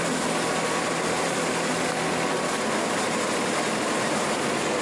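Wheat threshing machine running with a loud, steady drone as sheaves of wheat are fed into it by hand.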